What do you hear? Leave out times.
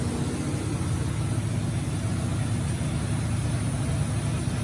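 200 kW Cummins natural gas generator set running steadily at its governed speed of about 1,800 rpm, the speed for 60 Hz output, with an even low engine hum.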